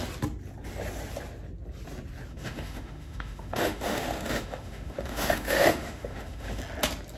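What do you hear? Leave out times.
Brown kraft packing paper rustling and crumpling in irregular bursts as it is pulled open from around a potted plant.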